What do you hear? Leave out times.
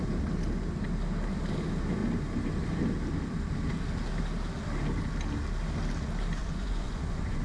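Steady low rumble of a sport-fishing boat's engines under way.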